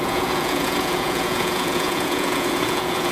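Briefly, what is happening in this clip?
Electric drill running at a steady pitch as it bores a 1 1/8-inch hole slowly down through two clamped 2x4 wood blocks.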